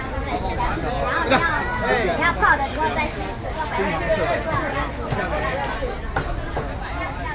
Linkou Rd., Linkou Dist. - Walking through the traditional market
Walking through the traditional market
Sony PCM D50+ Soundman OKM II
New Taipei City, Taiwan, 4 July 2012, ~09:00